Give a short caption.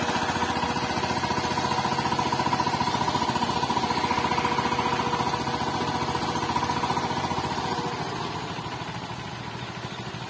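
Small engine of a walk-behind power tiller running steadily with a knocking, rattling note.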